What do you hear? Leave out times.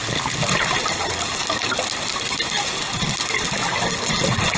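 Scuba diver breathing through a regulator underwater.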